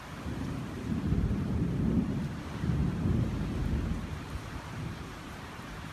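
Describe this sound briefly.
Heavy rain of a thunderstorm hissing steadily.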